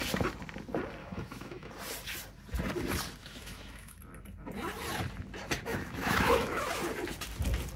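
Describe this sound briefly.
Fabric camera backpack being handled and turned over: rustling of the material and straps with scattered light knocks.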